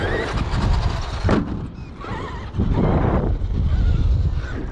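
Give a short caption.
Traxxas X-Maxx electric RC monster truck driving hard on concrete, its brushless motor and drivetrain whining up in pitch as it accelerates, with a few sharp knocks from the truck hitting the ground.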